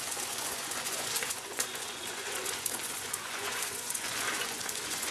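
Beaten egg frying in butter in a hot frying pan: a steady sizzle with fine crackles.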